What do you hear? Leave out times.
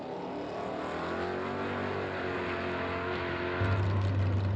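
Drag cars launching and accelerating hard down the strip, their engine pitch climbing with each run, in several short clips cut together.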